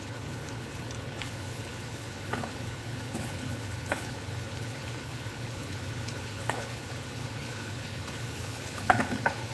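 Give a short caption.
Chicken pieces deep-frying in oil in an aluminium wok: a steady sizzle broken by occasional sharp pops.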